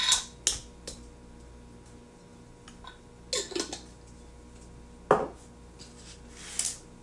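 Spoon clinking and scraping in a jar, getting the last of the relish out: a clatter at the start, then a few separate clinks, a short scrape and a knock.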